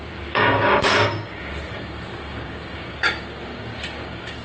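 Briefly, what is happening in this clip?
Stainless steel plate and utensils clinking and knocking on a stone countertop as food is handled: about a dozen separate, irregular knocks and clatters, a couple of them ringing briefly.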